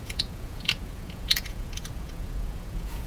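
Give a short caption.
Plastic resin miniature boar halves handled and pressed together between fingers: several sharp little clicks and ticks at uneven intervals.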